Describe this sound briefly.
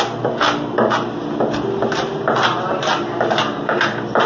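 Kitchen knife mincing garlic and onion on a plastic cutting board.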